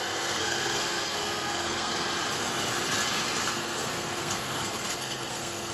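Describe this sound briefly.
Table saw blade cutting a spinning dowel in a drill-driven lathe jig.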